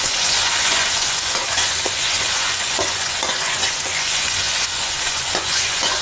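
Chicken pieces sizzling in hot oil in a karahi while being stirred with a metal spoon, the spoon scraping and knocking against the pan every second or so.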